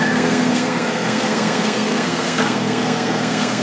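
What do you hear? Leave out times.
SANY SY35U mini excavator's diesel engine running steadily as it is unloaded off a lorry, propped on its bucket.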